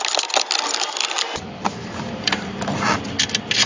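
Short 3/8-inch ratchet with a swivel extension clicking in quick, uneven runs as a screw is worked loose.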